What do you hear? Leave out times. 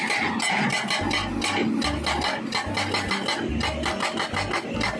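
Hydraulic rock breaker on a Hitachi Zaxis 200 excavator hammering rock.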